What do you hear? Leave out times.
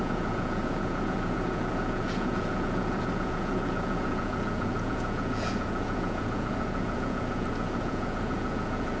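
A vehicle's engine idling steadily: an even low rumble with a thin, steady high tone over it. A few short, sharp sounds break in.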